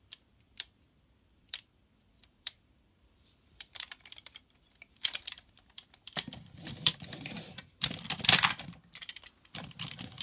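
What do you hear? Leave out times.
Hard plastic parts of a DX Tousai Zyuoh combining robot toy being handled and snapped together.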